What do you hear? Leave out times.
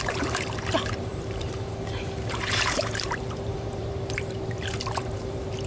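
Hands splashing and squelching through shallow muddy water, faint, in scattered small splashes.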